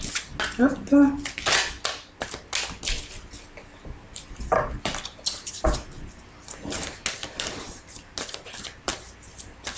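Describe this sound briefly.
A deck of oracle cards being shuffled and handled by hand: a quick, irregular run of sharp snaps and flicks of card edges, with short pauses.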